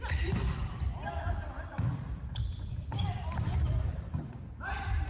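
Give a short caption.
Volleyball rally in a gymnasium hall.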